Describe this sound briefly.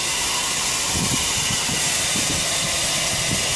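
Steady hiss of steam from a standing steam locomotive, with scattered low thumps.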